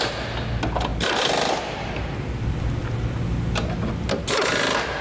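Pneumatic impact wrench hammering bolts down, in three short bursts of about half a second each.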